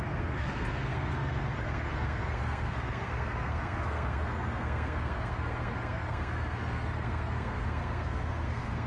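Steady road traffic noise with a low rumble, no single vehicle standing out.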